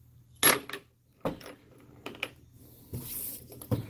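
Light metallic clinks and taps of a spent brass rifle cartridge case being handled and set down on a table, the sharpest about two thirds of a second in, with lighter ticks after. A brief plastic rustle near the end.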